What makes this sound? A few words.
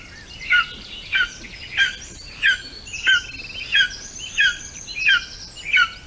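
eaglet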